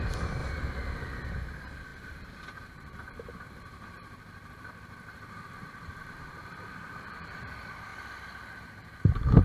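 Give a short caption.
Motorcycle riding in city traffic, heard from on the bike.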